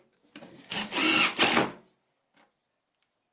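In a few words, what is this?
impact driver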